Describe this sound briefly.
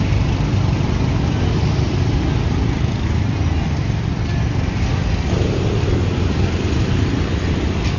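Steady street traffic rumble from passing cars and motorbikes.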